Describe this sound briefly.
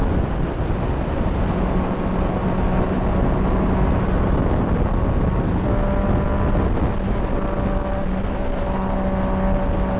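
Yamaha MT-09 three-cylinder engine running at steady high revs at highway speed, with wind rushing over the microphone.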